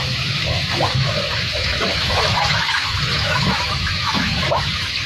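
Cattle drinking a watery feed mash from basins, with irregular small slurps and splashes; one louder slurp about four and a half seconds in.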